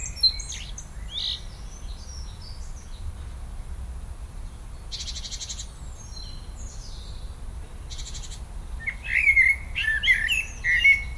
Recording of the singing birds at the Sint Petrus Cementery in The Hague. Equipment used: Tascam DR100-MKlll